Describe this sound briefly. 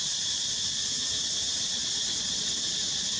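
A steady, high-pitched buzzing drone that never breaks or changes, with a faint low hum underneath.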